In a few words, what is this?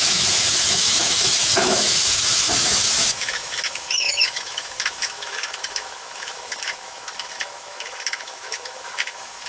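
frying pan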